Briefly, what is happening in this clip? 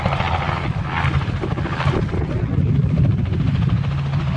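Robinson R44 Clipper II helicopter hovering and moving low, its main rotor beating steadily over the running of its six-cylinder Lycoming piston engine.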